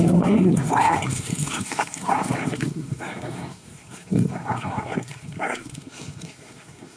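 Whippets at rough play giving a series of short barks and yips, with a loud low rustle at the start.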